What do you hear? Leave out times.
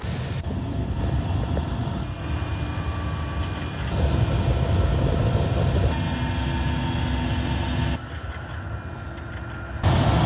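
Military helicopters, a Mi-24 among them: rotor and turbine engine noise with a steady whine over a low rumble. The sound jumps in level and tone several times where the footage is cut between shots.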